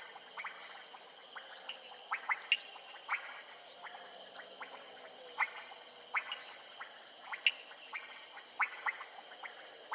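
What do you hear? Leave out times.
Crickets in chorus, a steady high-pitched trill, with frogs calling in many short, irregular clicks through it.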